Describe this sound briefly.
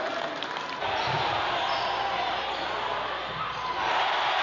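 Live game sound from a basketball gym: crowd voices and shouting throughout, with a basketball bouncing on the hardwood floor.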